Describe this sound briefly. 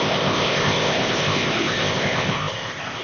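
Forest stream rushing as white water over sloping rock slabs in small cascades.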